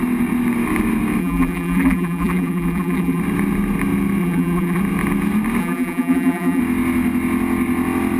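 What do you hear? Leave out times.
Ilmor 725 hp V-10 powering a speedboat at high speed, a loud, steady engine note.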